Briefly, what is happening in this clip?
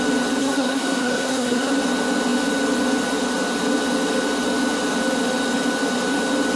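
Shop vacuum running steadily, a constant high whine over its motor hum, as its long hose is held to the ceiling beams and pipes to suck up dust.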